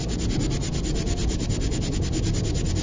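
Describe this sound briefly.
Grey coloured pencil shading on paper: faint, continuous scratching of the pencil strokes.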